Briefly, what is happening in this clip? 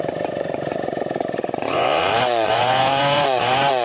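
Two-stroke STIHL 070 chainsaw idling and being revved.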